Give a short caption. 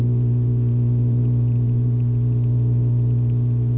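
Steady electrical hum: a deep, unchanging tone with a row of fainter overtones above it.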